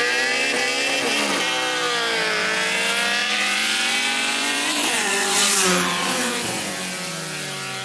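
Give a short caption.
Naturally aspirated Acura and Mazda Protege engines at full throttle in a street race.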